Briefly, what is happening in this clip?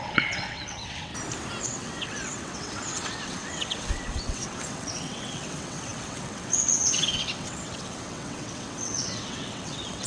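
Forest birds chirping: many short, high calls scattered throughout over a low, steady background hiss.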